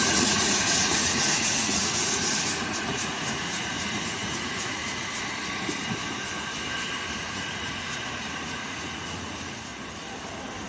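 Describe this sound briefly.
Narrow-gauge steam tank locomotive passing close by with its train.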